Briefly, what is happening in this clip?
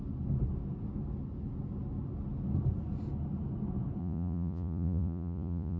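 Car engine and road noise heard from inside the cabin while driving: a steady low drone with an even engine tone.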